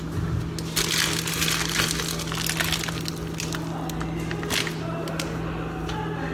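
Clear plastic zip-top bag crinkling as pink icing is squeezed out of it by hand, thickest between about one and three seconds in, with a couple of sharp crackles after.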